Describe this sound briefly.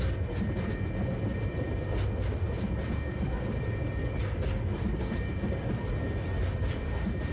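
Loaded container wagons of a freight train rolling past, their wheels clicking irregularly over the rails above a steady low rumble.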